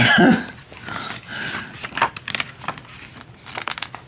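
A brief non-word vocal sound right at the start, then soft paper rustles and light taps as a paperback picture-book page is turned by hand.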